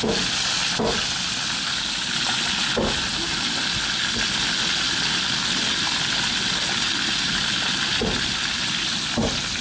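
Mujair fish frying in hot oil with a steady sizzle, broken by five sharp knocks spread through it.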